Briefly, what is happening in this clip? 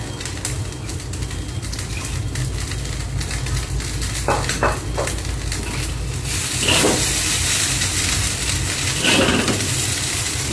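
Rice noodles (bihon) frying in a wok, a steady sizzle.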